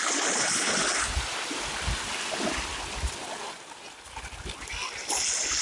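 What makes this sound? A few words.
ocean waves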